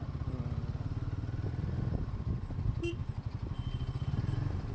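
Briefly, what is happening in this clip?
Royal Enfield Himalayan 450's single-cylinder engine running steadily as the motorcycle is ridden, with its exhaust note rising and falling with the throttle.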